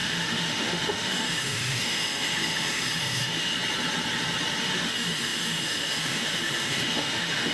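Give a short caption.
Large band saw cutting lengthwise through a small round log as it is pushed by hand along the fence; a steady, unbroken sawing noise throughout.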